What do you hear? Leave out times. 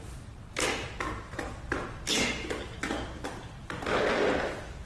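Concert accordion played as a noise-maker.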